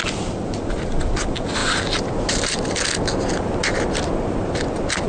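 Steady wind rumble, with an irregular string of sharp crackles and clicks from small items being handled in the hands.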